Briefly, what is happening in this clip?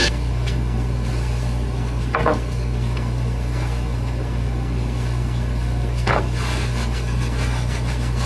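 Table saw running and ripping plywood panels.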